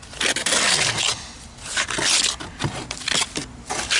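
Steel trowel scraping and spreading wet cement plaster over a concrete foundation wall, in several short strokes.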